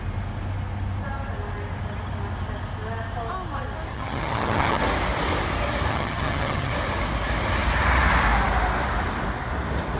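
A train passing at speed on the line: a broad rushing noise that swells about three and a half seconds in, peaks twice and begins to fade near the end. Before it, a low steady hum.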